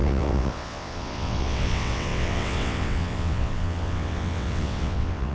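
Road traffic: the steady rush and rumble of vehicles going by, dipping briefly about a second in, then swelling again as another passes close through the middle.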